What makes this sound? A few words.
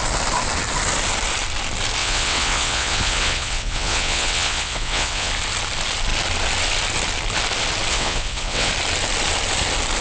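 plastic bag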